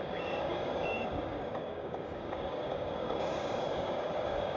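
Reversing beeper of a Tamiya 1/14 RC Scania 770S tractor unit backing up to a trailer: a short high beep repeated a little under twice a second, stopping about a second in, over steady hall noise. A hiss starts about three seconds in.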